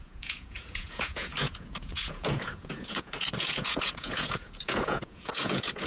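Hand wrenches clicking and clinking in short, irregular taps as a nut is tightened down to clamp an ice-scratcher mount onto a snowmobile's aluminum suspension rail. The taps come thicker near the end.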